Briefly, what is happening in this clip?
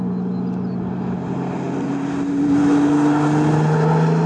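Porsche 997 GT2's twin-turbo flat-six through a QuickSilver exhaust, accelerating hard through the gears in several runs. The engine note climbs steadily and drops back at each gear change.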